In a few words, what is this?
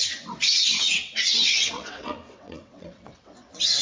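piglet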